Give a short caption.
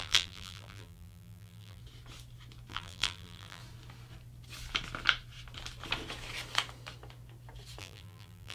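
A sheet of paper being folded and creased by hand into a paper airplane's wing: scattered sharp crinkles and rustles as it is flipped, folded and pressed flat, over a faint steady low hum.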